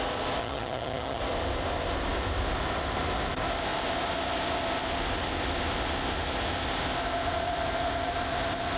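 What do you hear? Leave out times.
Steady rushing background noise on a video-link audio feed, with no speech.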